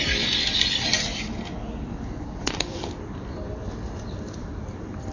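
Metal hardware sliding along the channel of an aluminium mounting rail on a diamond-plate tent floor, a rasping scrape for about the first second and a half. Two light metallic clicks follow near the middle.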